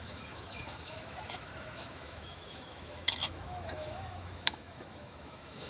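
Wooden rolling pin tapping and clicking against a wooden board as roti dough is rolled out, with a few sharp clicks in the middle.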